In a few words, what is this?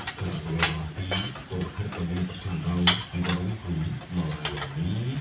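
exhaust muffler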